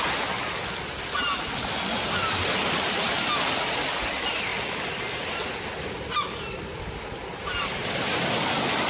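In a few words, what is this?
ocean waves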